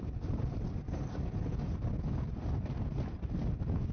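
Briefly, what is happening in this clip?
Wind buffeting the microphone: a loud, uneven low rumble that does not let up.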